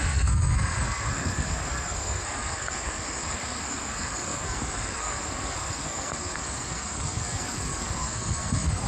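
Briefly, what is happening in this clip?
Evening chorus of crickets and other insects, a steady high-pitched trill with a pulsing beat.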